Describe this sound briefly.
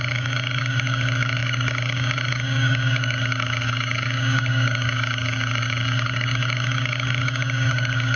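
Radio-controlled model helicopter's motor and rotor running steadily in flight, heard close up from a camera mounted on the helicopter itself.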